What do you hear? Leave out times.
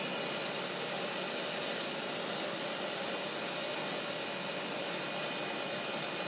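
Air bubble film machine running, a steady loud mechanical drone with a thin, constant high whine above it as the rollers carry the bubble wrap film through.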